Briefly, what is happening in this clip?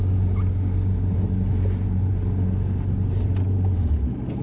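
Boat engine running with a steady low hum over a rumble of wind and water.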